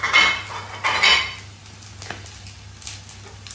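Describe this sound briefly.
Kitchenware clinking.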